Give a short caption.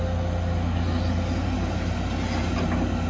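Heavy construction machine's diesel engine running steadily with a low drone.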